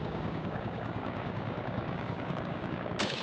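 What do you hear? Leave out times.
Gunfire in a firefight: a dense, rapid crackle over a low drone.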